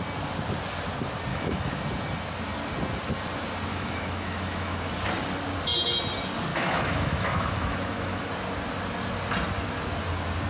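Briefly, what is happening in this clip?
Diesel excavator engines running with a steady low drone.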